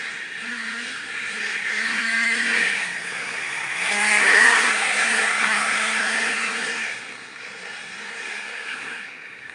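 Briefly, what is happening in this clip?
Nitro RC car's small two-stroke glow engine running and revving, its pitch rising and falling as it speeds up and slows.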